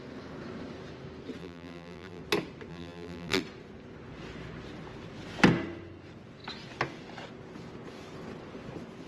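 Gloved knuckles knocking on the plastic bodywork of a Honda SH 350 scooter. There are about five hollow knocks, some with a short ring, and the loudest comes just past halfway.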